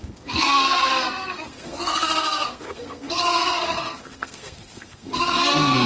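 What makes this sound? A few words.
lamb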